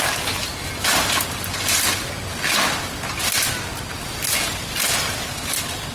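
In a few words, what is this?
rustling leaves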